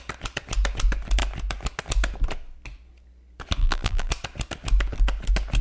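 Tarot cards being shuffled by hand in a rapid run of papery clicks. They stop briefly about three seconds in, then start again.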